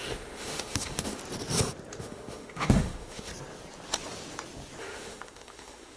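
Scuffing and handling noise of a person moving about with a handheld camera over a bare wooden floor, broken by sharp knocks and a heavy thump about two and a half seconds in.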